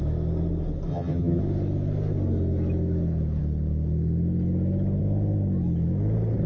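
Jeep engine revving under load as it climbs a short rock wall, its pitch rising and falling several times with the throttle.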